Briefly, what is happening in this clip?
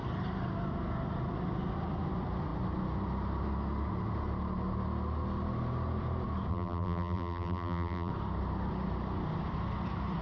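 Onboard sound of a rental go-kart's engine at racing pace, its revs rising and falling through the corners.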